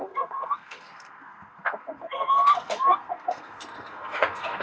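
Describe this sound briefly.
Domestic chickens clucking, with several drawn-out pitched calls spread through the clucking.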